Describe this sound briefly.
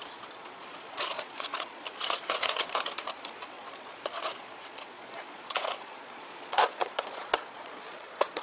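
Hard plastic fishing lures and their treble hooks clattering and clinking as hands rummage through plastic tackle boxes.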